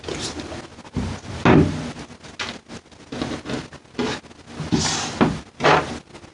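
A hot process soap loaf being unmolded from a silicone loaf mold: silicone rubbing and peeling off the soap, with several soft knocks as the mold and loaf are handled and set down, the loudest about one and a half seconds in.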